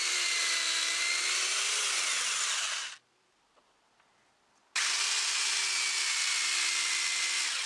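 Restored Black & Decker DNJ 62 corded electric drill boring into a wooden block, run twice for about three seconds each with a short pause between. Its motor whine dips a little under the load of the cut.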